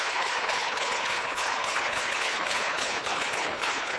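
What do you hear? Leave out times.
Spectators applauding a won point in a sports hall.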